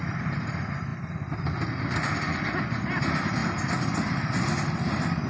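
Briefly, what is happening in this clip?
Small engine of a mini semi-truck go-kart running as it drives up and passes close by, growing steadily louder.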